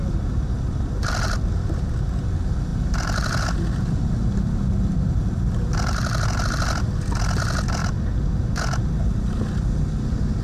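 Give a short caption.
Press cameras' shutters clicking in short, irregular bursts, several dozen times, over a steady low rumble.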